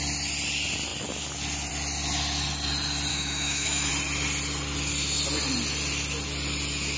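Air compressor engine running steadily under the hiss of a compressed-air hose blowing dust and grit off the stone road base. The sound cuts out suddenly near the end.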